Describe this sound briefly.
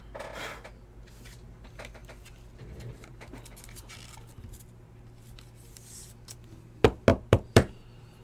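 Trading cards handled with soft plastic rustles.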